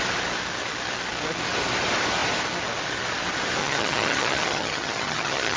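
Loud, steady hiss of static or recording noise, even from low to high pitch, with no voice or distinct events in it.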